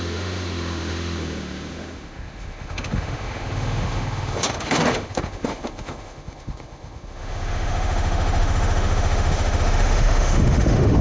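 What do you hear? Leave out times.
A Hero Maestro scooter's small engine running and revving in bursts while its rear wheel spins, stuck in deep mud. There are abrupt changes where clips are cut together.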